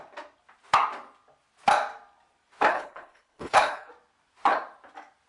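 Wing Chun wooden dummy (muk yan jong) being struck on its wooden arms by hands and forearms during a blocking drill: a sharp wooden knock about once a second, seven in all, each dying away quickly.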